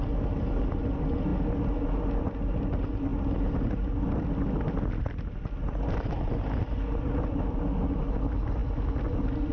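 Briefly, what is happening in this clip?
Loud, steady wind rush and road noise on the microphone of an action camera mounted on a road bike's handlebars while riding at speed.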